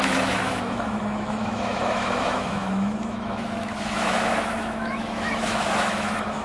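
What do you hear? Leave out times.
A distant personal watercraft engine drones across the lake, its pitch rising and falling a few times. Small waves wash repeatedly over a concrete boat ramp and shore rocks.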